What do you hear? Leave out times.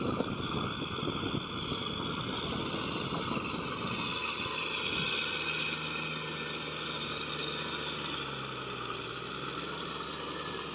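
Kubota M6040SU tractor's four-cylinder diesel engine running steadily under load.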